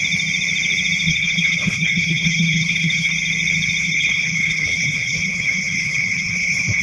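Crickets and other night insects trilling steadily at several pitches at once, one of them with a fast, even pulse. Under them runs a low steady hum of a vehicle engine.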